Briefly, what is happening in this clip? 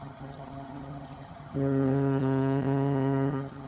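Deep ship's horn of the thousand-foot Great Lakes freighter Paul R. Tregurtha sounding three blasts.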